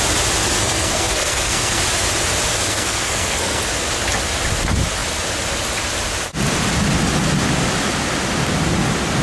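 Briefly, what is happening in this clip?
Heavy rain pouring steadily during a severe thunderstorm, with a few low rumbles of thunder now and then.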